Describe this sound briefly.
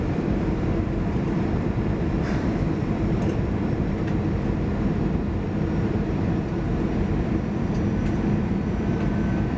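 Airbus A320 cabin noise while descending on approach: the jet engines and the rushing air make a steady, unbroken drone with a constant low hum.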